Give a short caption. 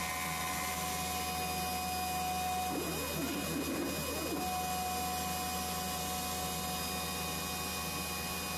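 CNC-converted X2 mini mill facing an aluminium block. The spindle runs steadily while the stepper motors hold a steady whine through each feed pass.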